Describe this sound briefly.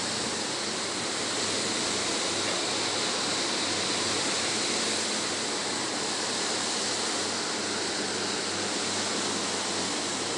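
Automatic carpet-washing machine running: its rotating brushes scrub a wet rug while water pours from a spray pipe, a steady rushing noise.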